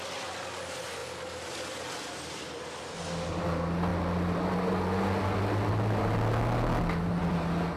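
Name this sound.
truck engine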